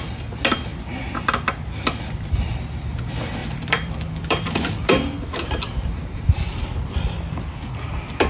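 Small metal clicks and taps, a dozen or so at irregular intervals, as a screwdriver and fingers work a coil spring and wire cable onto the control bracket of a Briggs & Stratton lawnmower engine.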